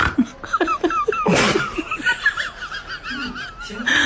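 Laughter, snickering and chuckling in wobbling, high pitch, broken by a few short, sharp breathy bursts.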